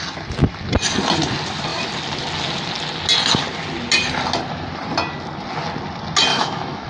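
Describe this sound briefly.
A metal spatula scraping and knocking against a metal kadai as a prawn and pumpkin curry is stirred.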